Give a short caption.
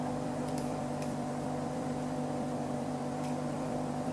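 Steady low hum made of several even tones, like a motor or electrical hum, with a few faint clicks.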